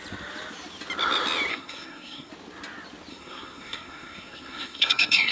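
Birds calling faintly, scattered short chirps, with a quick run of five or six high calls near the end.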